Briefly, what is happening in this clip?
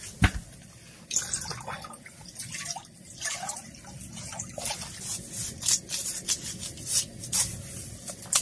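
Water poured from a plastic bottle into a wok, with repeated sharp clicks and knocks from the bottle being handled.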